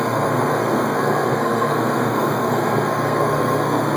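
Steady hiss with a low hum and a faint, thin, unchanging tone: background room and recording noise. No distinct screwdriver clicks stand out.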